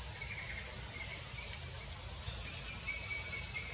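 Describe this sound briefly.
Steady, high-pitched drone of a forest insect chorus that shifts slightly in pitch a few times.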